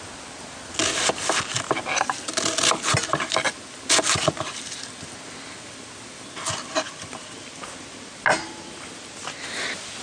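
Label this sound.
knife chopping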